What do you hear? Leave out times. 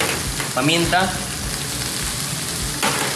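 Ground pork with tomato and onion sizzling steadily in a nonstick wok over a gas flame.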